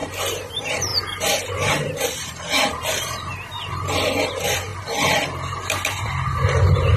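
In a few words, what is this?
hand tool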